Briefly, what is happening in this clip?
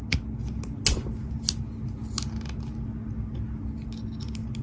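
Light, irregularly spaced clicks and clacks of the set's metal impact flip sockets and bit shaft knocking together as they are pulled apart and slid back on.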